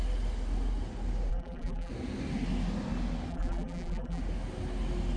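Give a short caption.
TransPennine Express Class 185 diesel multiple unit moving through the station, its underfloor diesel engines giving a deep, steady rumble and drone.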